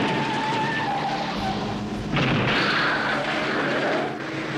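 Vehicle tires squealing and skidding over engine and road noise as a big truck shoves a red pickup out of its way. The squeal comes in two long stretches, the second starting a little over two seconds in with a higher, louder squeal.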